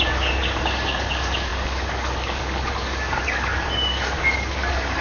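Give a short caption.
Forest birds calling over a steadily flowing, babbling stream.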